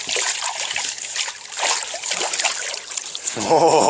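A hooked bass splashing and thrashing at the water's surface as it is reeled in alongside the boat. Near the end comes a short, loud shout.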